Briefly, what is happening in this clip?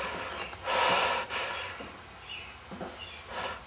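A person breathing heavily through the mouth.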